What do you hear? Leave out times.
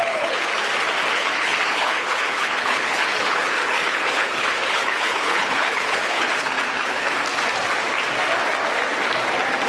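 Audience applauding steadily.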